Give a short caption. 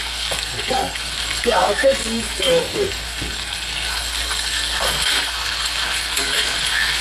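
Meat sizzling and frying in hot oil in a cast iron skillet, with a few sharp knocks and clicks against the pan.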